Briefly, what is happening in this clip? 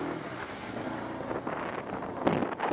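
ATV engine running at a steady, even pitch as the quad ploughs through standing water, with water spraying off the wheels.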